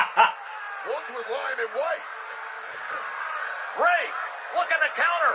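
A man's wordless exclamations and chuckling, short 'oh'-like calls in three clusters: at the start, around one and a half seconds in, and near the end.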